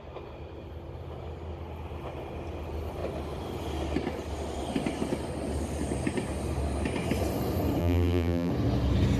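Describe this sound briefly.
A commuter train approaching and passing close by.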